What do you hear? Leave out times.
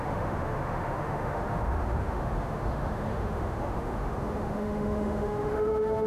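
Freight train approaching from a distance: a steady low rumble under outdoor ambience.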